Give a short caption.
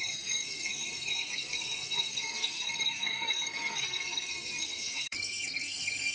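Forged steel axe head pressed against a spinning bench grinder wheel: a steady, high-pitched metallic screech of grinding, broken off briefly a few times.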